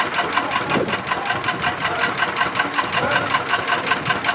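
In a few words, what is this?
tractor engine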